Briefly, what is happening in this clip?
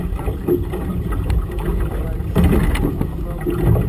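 Gusty wind buffeting the microphone of a camera on a small boat in choppy water: an uneven low rumble that rises and falls.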